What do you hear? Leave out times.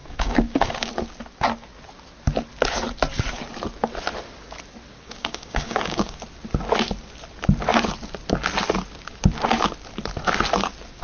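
Silicone spatula folding stiff meringue into whipped egg-yolk batter in a glass bowl: a run of irregular scraping, squishing strokes of foam against the bowl.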